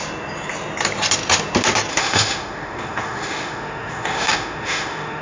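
A quick run of light clicks and knocks as a large computer motherboard is handled and repositioned on the bench, then a single click about four and a half seconds in.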